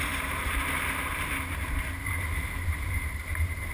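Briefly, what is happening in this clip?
Wind buffeting the microphone: a fluttering low rumble with a steady hiss above it.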